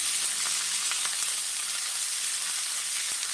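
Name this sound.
frying food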